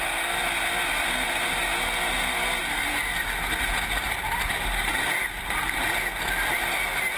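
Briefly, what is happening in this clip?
Dirt late model race car's V8 engine at racing speed, heard from inside the cockpit, its pitch rising and falling as the car goes around the track.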